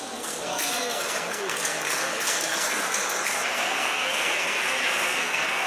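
Table tennis ball being hit back and forth in a rally, sharp clicks off the bats and table about a second apart, over the voices of spectators in the hall.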